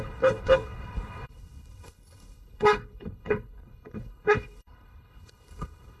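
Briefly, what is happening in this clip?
Car horns honking in a string of short clips.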